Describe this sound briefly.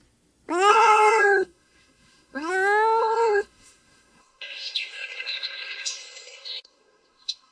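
A run of separate animal calls. It opens with a cow's long moo.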